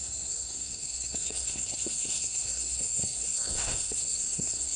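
Steady high-pitched chorus of night insects, with scattered soft crunches of footsteps through dry leaf litter and grass and one louder crackle a little before four seconds in.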